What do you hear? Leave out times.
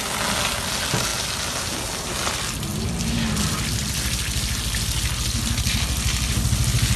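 Water from a garden hose spraying steadily onto a dog's wet coat and the wooden deck beneath it, a continuous hiss and splatter.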